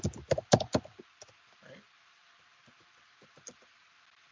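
Typing on a computer keyboard: a quick run of keystrokes in the first second, then a few scattered, fainter keystrokes.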